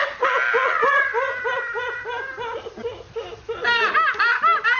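Women laughing uncontrollably: rhythmic 'ha-ha' laughter about four peals a second, with a long high-pitched squeal held over it about a second in, then louder, higher peals near the end.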